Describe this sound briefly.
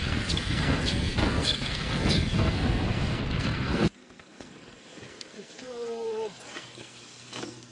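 Downhill mountain bike riding fast down a rough dirt trail, heard through a GoPro with steady wind rumble on the microphone, tyre noise and frequent knocks and rattles from the bike over bumps.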